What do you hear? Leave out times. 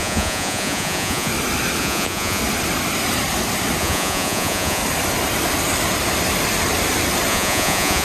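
Rushing water of a fast, swollen river below a waterfall.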